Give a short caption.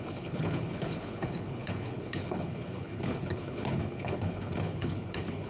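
Utensil clinking and scraping against a ceramic bowl as oat pancake batter is stirred, with irregular clicks and a few sharper knocks.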